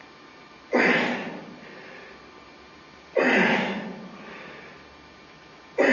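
A man's forceful, loud exhalations, three of them about two and a half seconds apart, each pushed out with the effort of one repetition of a heavy back exercise. A fainter breath follows each one.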